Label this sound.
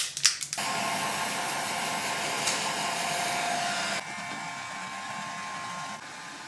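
hair dryer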